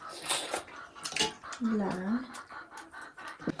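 Metal spoons clicking and scraping against steel plates as people eat, a few separate sharp clicks, with a brief voice about halfway through.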